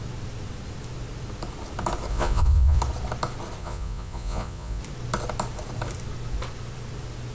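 A pen stylus tapping and scratching on a tablet screen as numbers are handwritten, in short irregular clicks. A low thump comes about two and a half seconds in.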